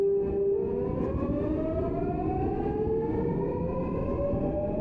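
Seoul Metro 4000 series train's GEC Alsthom GTO VVVF inverter whining as the train accelerates, heard from on board over the rumble of the wheels on the rails. It holds one steady tone for about a second, then several tones climb together in pitch.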